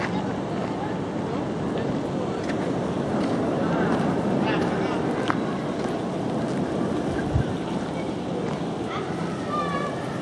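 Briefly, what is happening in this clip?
Footsteps on a dirt and gravel path.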